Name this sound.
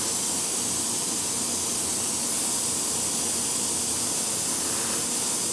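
airbrush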